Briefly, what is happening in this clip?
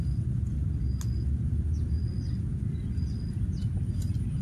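Steady low outdoor rumble.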